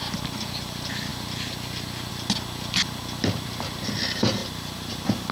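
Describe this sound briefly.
Seth Thomas wind-up mantel clock ticking faintly.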